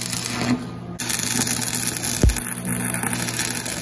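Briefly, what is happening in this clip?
Arc welding a steel brake rotor into a steel drum.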